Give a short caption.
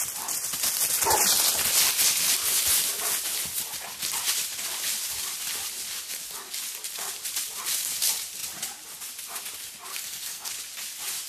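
A dog close by, with many short clicks and scuffs.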